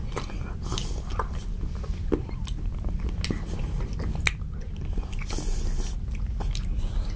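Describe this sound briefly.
Close-up eating sounds of Hershey's chocolate-coated almond ice cream bars being bitten and chewed. Many small, sharp cracks and crunches of the chocolate shell come at irregular moments, along with chewing.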